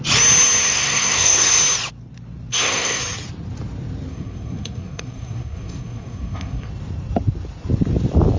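Power drill drilling into the rib bone of a tomahawk steak, running in two bursts: a steady whine of about two seconds, then a shorter one after a brief pause. A short rustle comes near the end.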